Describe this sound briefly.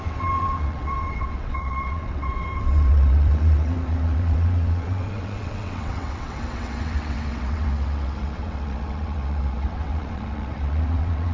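Diesel engine of a front-end loader revving up and down as it loads salt into a snow plow dump truck.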